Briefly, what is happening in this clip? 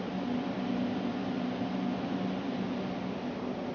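MQ-1C Gray Eagle drone's piston engine and pusher propeller droning as it flies overhead, its pitch slowly falling as it passes.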